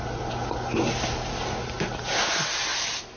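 Hushed whispering and breathy hiss over a steady low hum, with a couple of faint clicks; no clear bell tone stands out.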